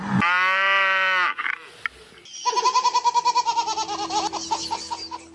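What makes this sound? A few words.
baby laughter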